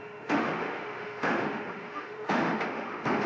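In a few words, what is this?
forging hammer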